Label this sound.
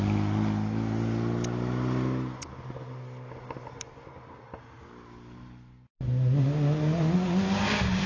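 rally car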